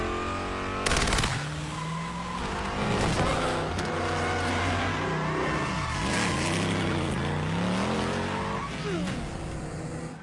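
Heavy truck and car engines running hard in a film chase sound mix, with tyres skidding. There is a loud bang about half a second in, and the engine pitch rises several times later on.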